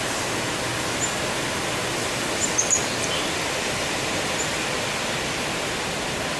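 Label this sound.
bird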